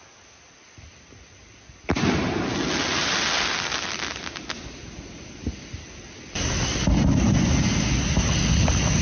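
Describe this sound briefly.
Consumer firework rocket (Radioactive Rocket) going off.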